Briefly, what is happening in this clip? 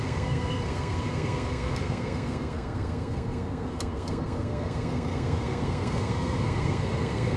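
Lennox EL180 gas furnace running.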